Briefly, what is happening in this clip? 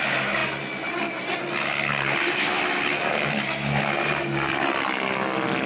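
KDS Agile 7.2 RC helicopter's main rotor and drivetrain in hard 3D flight, the blade noise surging up and down in level.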